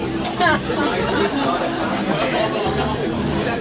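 Indistinct chatter of several people talking at once at a moderate, steady level, with no single voice standing out.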